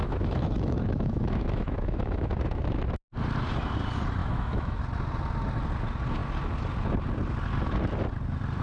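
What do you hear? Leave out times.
Steady running noise of a moving vehicle: a low rumble with wind buffeting the microphone.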